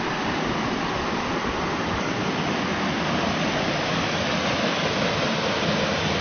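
The Little Carp River rushing over rock ledges and small cascades: a steady, even sound of running water.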